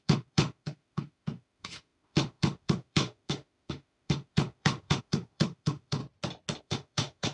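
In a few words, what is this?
knife chopping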